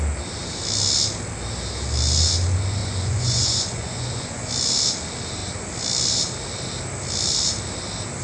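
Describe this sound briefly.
Insects calling: a steady high trill.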